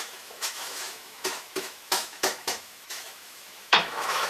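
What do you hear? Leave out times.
Irregular light clicks and clinks of a ceramic mug and tableware handled at a table.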